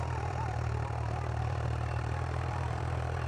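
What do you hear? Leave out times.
Tractor's diesel engine running steadily under load while it pulls a rotavator to sow wheat in the field.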